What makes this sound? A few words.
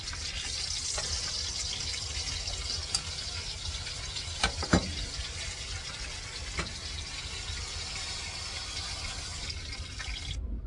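frying pan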